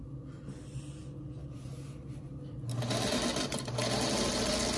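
Singer sewing machine starting to stitch about three seconds in, hesitating briefly, then running steadily at speed through the fabric.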